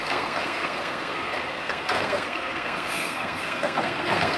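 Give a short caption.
Garbage truck at work.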